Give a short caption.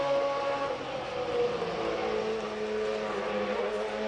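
1995 Ferrari 412 T2 Formula 1 car's 3.0-litre V12 running at steady revs as it pulls away down the pit lane.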